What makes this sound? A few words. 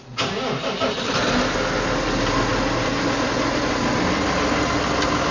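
tractor engine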